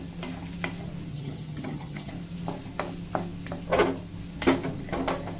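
Wooden spatula scraping and stirring roasted coriander seeds around a metal kadhai in a little oil, an irregular run of scrapes and seed rattles with a light sizzle. The loudest scrapes come about three and a half and four and a half seconds in, over a low steady hum.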